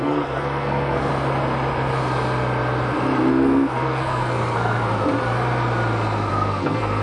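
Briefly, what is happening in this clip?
BMW R 1150 GS flat-twin boxer engine under way on a winding descent. The revs climb several times as the throttle is opened and drop back in between.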